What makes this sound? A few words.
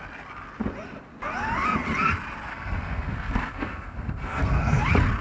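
RC truck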